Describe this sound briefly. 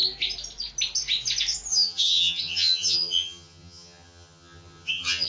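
Caged European goldfinch singing.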